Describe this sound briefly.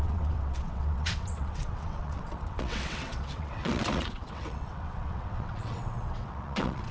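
Plastic tool cases being handled and set down on a truck's compartment shelf: scattered clicks and knocks.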